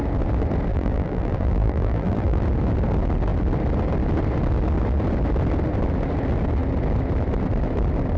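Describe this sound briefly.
Motorcycle engine pulling up through the gears.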